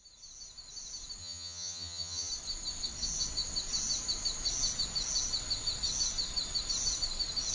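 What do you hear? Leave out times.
Silence.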